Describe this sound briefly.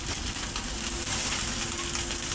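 Round slices of beef frying on a flat griddle, with a steady sizzle and crackle. A few sharp clicks stand out.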